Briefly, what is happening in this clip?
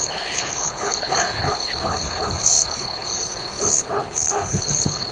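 Night ambience of frogs croaking in repeated short bunches over a steady, high, continuous insect trill.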